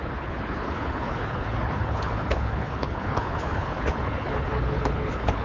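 City road traffic: cars driving past with a steady rumble and hiss, and a few light ticks from about one and a half seconds in.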